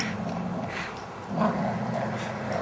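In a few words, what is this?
dog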